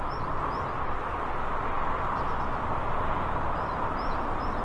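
Steady outdoor noise with wind rumbling on the microphone, and a small bird giving short high chirps a few times near the start and again near the end.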